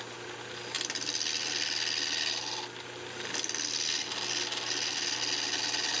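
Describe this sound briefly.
Wood lathe running while a gouge cuts a spinning cocobolo blank to true it up.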